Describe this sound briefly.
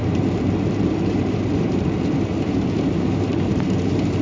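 Cabin noise of a four-wheel-drive vehicle climbing a snow-covered road: the engine running under steady tyre and road noise.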